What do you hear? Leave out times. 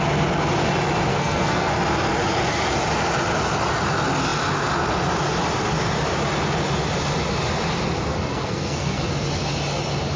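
Jet airliner on landing approach passing close by.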